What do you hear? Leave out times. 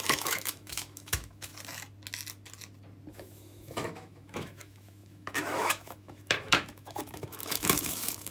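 Clear plastic wrapping being torn and crinkled off a trading card pack, with cards and cardboard handled in between: irregular bursts of rustling and tearing with small clicks.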